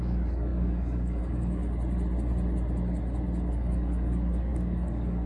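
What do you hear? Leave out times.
A steady low rumble, with a faint hum above it that pulses evenly.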